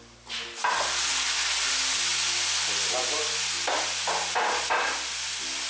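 White wine poured into a hot pan of browned base dusted with flour: a loud sizzle starts suddenly about half a second in and then holds steady. A few short knocks of a utensil stirring the pan come near the end.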